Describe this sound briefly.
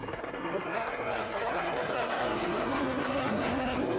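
F-16 fighter jet making a show-of-force pass.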